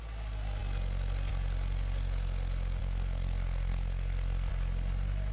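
Kubota L5030 tractor's diesel engine running loud and steady while the tractor works through deep mud.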